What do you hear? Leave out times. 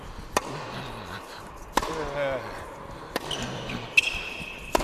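A tennis rally on an indoor hard court.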